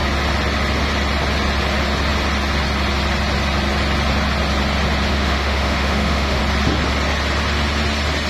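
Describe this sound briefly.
Large vertical band sawmill running steadily, its motor humming low under the whirr of the saw blade.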